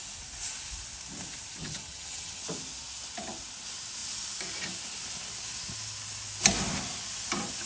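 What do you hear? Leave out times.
Skirt steaks searing on a grill grate at about 650°F, sizzling steadily. A few clicks of metal tongs turn the meat.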